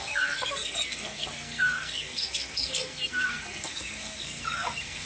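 Birds calling: a short clear note repeats about every second and a half over quick, high chirping.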